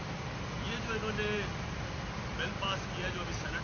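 A voice speaking in short stretches over a steady low rumble.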